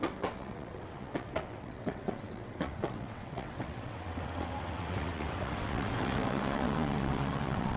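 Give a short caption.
Skateboards rolling past on pavement: a steady wheel rumble broken by sharp clacks.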